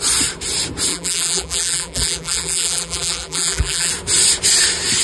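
Hands rubbing back and forth over a paper tag to press a freshly glued image down flat. It comes as a quick, even run of dry rubbing strokes, about two to three a second.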